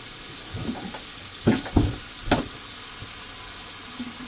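A steady hiss, with three short knocks or clatters about two seconds in.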